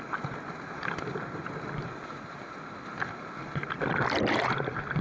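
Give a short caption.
Water sloshing and splashing in four short bouts over a steady background hiss.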